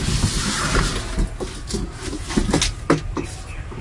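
Cardboard box and plastic sprayer tank being handled as a battery knapsack sprayer is lifted out of its box: a rustle over the first second, then several light knocks and clatters.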